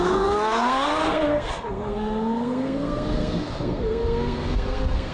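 Twin-turbo V10 of a Lamborghini Gallardo Superleggera accelerating hard through the gears. The revs climb, drop at an upshift about one and a half seconds in, climb again, and drop at a second upshift about three and a half seconds in.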